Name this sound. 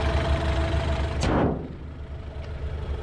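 car engine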